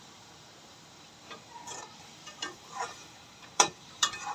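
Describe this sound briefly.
Long metal spatula scraping and clinking against a metal karai while vegetables are stir-fried, over a faint steady hiss.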